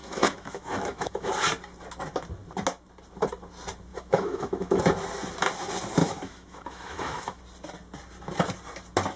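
Cardboard box being opened by hand: flaps and a cardboard packing insert scraping and rustling in irregular bursts.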